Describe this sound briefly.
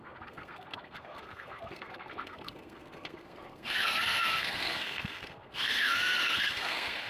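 Wooden slats knocking and clattering as they are handled on a wooden frame, with birds calling.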